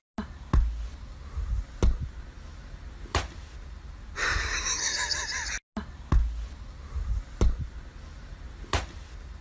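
Six sharp knocks, evenly spaced about a second and a quarter apart: three early, then after a short break three more, with a soft hiss between them.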